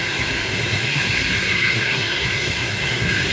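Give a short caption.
A long train of passenger coaches rolling steadily past, wheels running on the rails, with faint high steady ringing tones over the rolling noise.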